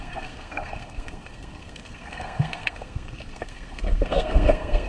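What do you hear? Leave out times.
Water heard through a GoPro held underwater while snorkeling: muffled gurgling and sloshing with scattered faint clicks.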